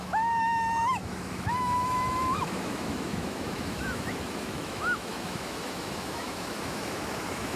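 Ocean surf breaking and washing up the beach as a steady rush, with wind on the microphone. Near the start, two long, high-pitched shouts ring out, each held about a second, followed by a couple of short high cries.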